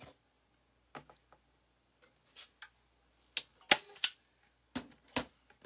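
Scattered sharp clicks and knocks from a hand staple gun and other craft tools being handled on a table. The loudest come as three quick clicks a little past halfway, then two more near the end.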